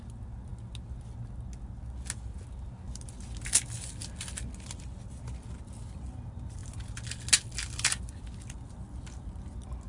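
Small wood fire crackling under an earthen cooking pot, with a few sharp clicks, the loudest about three and a half and seven seconds in, over a steady low rumble.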